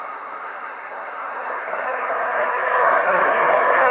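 Boeing 747's jet engines on landing approach: a steady rushing noise with a thin high whine, growing louder over the first three seconds as the jet comes closer, then holding.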